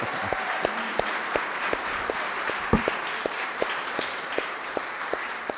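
Congregation applauding. One clapper close to the microphone stands out above the crowd, clapping steadily at about three claps a second.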